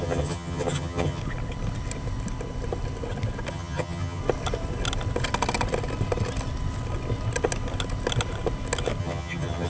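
Scattered small clicks and taps of hands handling and fitting the roof panel of a wooden dolls house, over a steady low hum.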